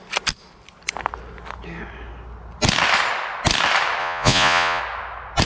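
A few sharp clicks as the .22 rifle's action is worked to clear a malfunction, then four .22 rifle shots a little under a second apart, each with a long echo fading through the trees.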